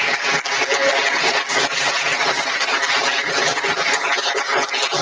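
Audience applauding in a lecture hall: a dense, steady patter of many hands clapping that starts just as the thanks are spoken.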